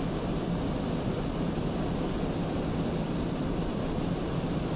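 Strong wind of a snowstorm, a steady loud rumble with hiss.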